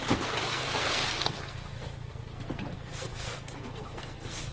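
A homemade stake-bed fish attractor, a cinder block with red PVC pipes, splashing into the lake after being thrown overboard: a sharp hit, then a second and a half of splashing water. A steady low hum from the boat runs underneath.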